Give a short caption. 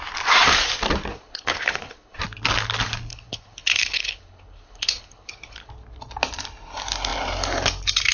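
Hand work in a luthier's workshop.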